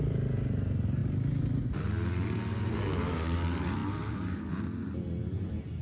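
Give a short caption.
Motocross dirt bike engines, a blue Yamaha among them, running and revving, with the pitch climbing and falling repeatedly.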